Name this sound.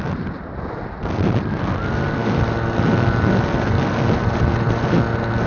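RC model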